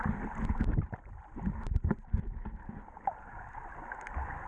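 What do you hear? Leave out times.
Muffled water noise picked up by a camera held underwater: a steady rushing hiss with irregular low bumps and thumps as the camera moves through the water.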